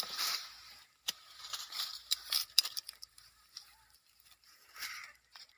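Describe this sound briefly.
Hand pruning shears snipping guava branches: several sharp clicks of the blades cutting wood, among the rustle of leaves and twigs being pushed aside.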